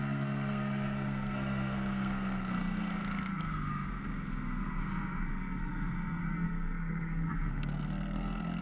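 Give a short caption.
Motorcycle engine heard from on board the bike, running at road speed with its pitch rising and falling as the rider opens and closes the throttle, over a steady rush of wind and road noise.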